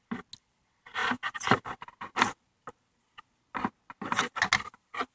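Irregular clicks and scrapes of a plastic GM E38 PCM wiring-harness connector being pried at and handled, with the rustle of its wire bundle, coming in short flurries with brief pauses between them.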